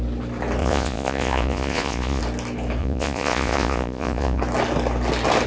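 Thin clear plastic bag crinkling in irregular rustles as it is handled with a coiled telephone cord, over a steady low hum.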